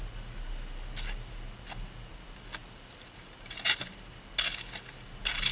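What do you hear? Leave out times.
Snow shovel scraping through snow on lake ice in a series of strokes, a few faint ones first.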